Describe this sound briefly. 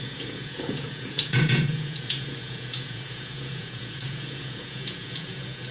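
Bathroom tap running steadily into a sink.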